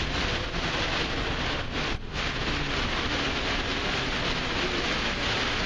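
Automated airport people-mover train running, heard from inside the car as a steady low rumble and rushing noise, with a brief drop about two seconds in.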